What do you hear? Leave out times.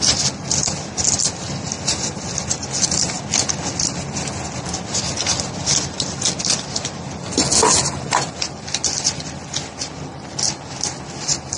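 A plastic-gloved hand pressing and spreading sticky rice over a nori sheet on a bamboo sushi mat: faint, scattered crackling and rustling.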